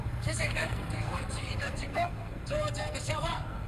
Chiang Kai-Shek Memorial Hall, Taipei - Antinuclear
Citizen groups around Taiwan are speech, Traffic Sound, Binaural recordings, Zoom H6+ Soundman OKM II
Zhongzheng District, Taipei City, Taiwan, 27 December